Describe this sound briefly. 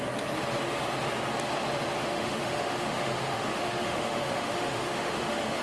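Drill press running, its twist bit drilling a quarter-inch hole through an aluminum miter-track insert: a steady motor hum under the hiss of the cut.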